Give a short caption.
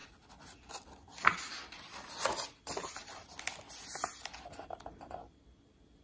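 A page of a hardcover picture book being turned and smoothed flat by hand: paper rustling and sliding.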